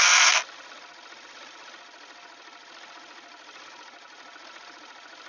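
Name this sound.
machine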